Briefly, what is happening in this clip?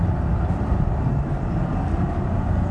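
Tracked armoured military vehicle driving close past, its engine running loud with the low rumble of its tracks over dirt.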